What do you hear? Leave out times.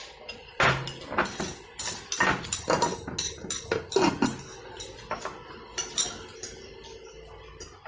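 Forks and spoons clinking and scraping against plates while people eat.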